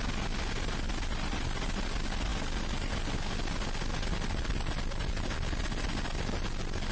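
Helicopter noise: a loud, steady rush with a fast, fine flutter of rotor chop.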